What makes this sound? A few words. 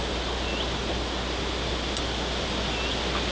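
outdoor ambience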